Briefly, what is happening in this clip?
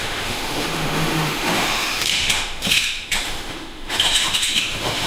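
Roll of Thermoflow carpet underlay being unrolled and pushed along the floor by hand.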